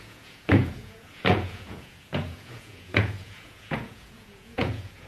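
Footsteps climbing a wooden staircase: seven steady, hollow thuds on the wooden treads, a little more than one a second.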